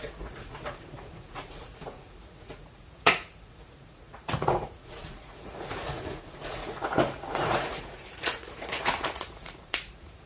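Plastic bag and food packets rustling and crinkling as groceries are lifted out and handled, with one sharp click about two and a half seconds in.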